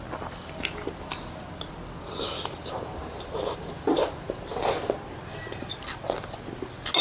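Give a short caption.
Close-miked chewing of a mouthful of rice and fish.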